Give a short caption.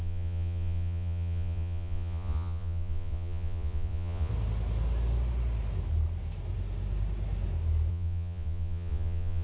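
Scania N230UD double-decker bus with its five-cylinder diesel engine running under way, heard from inside the passenger saloon. It is a deep, continuous rumble that rises and falls as the bus drives.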